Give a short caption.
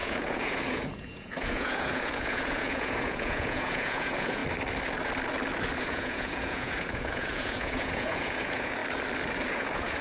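Mountain bike rolling fast over a dirt and loose-gravel desert trail, its tyres giving a steady crunching rush.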